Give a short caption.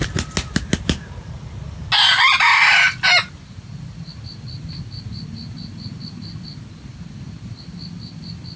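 Junglefowl rooster beating its wings in a quickening run of sharp flaps.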